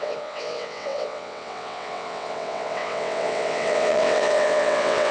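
SBB electric locomotive hauling passenger coaches, coming along the platform. Its whine falls slowly in pitch and grows louder, reaching full loudness about three and a half seconds in.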